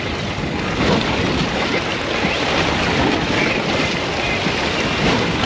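Wind on the microphone over a steady wash of sea water, with a single sharp knock about half a second in.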